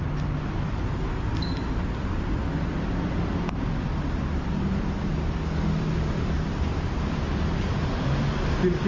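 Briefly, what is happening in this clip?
Steady city road-traffic noise from the street below, with a low rumble of wind on the microphone.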